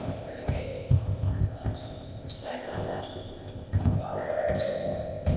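Basketball court sounds in a large echoing hall: a ball bouncing with low thuds, with faint voices of other people.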